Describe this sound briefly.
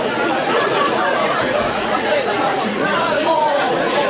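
Many students talking at once in a large lecture hall: a steady babble of overlapping conversations with no single voice standing out.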